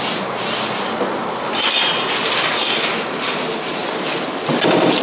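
Cardboard TV carton and its packing being handled: rubbing and rustling, with two short, louder scrapes about one and a half seconds in and near the end.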